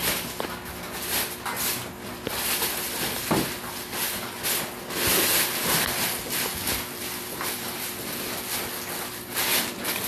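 Plastic prop panels being handled and fitted together: rustling and scraping, with one sharp click about five and a half seconds in.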